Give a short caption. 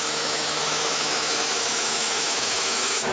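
Compressed-air paint spray gun hissing steadily as it sprays, with a steady hum underneath; the hiss cuts off and restarts abruptly several times.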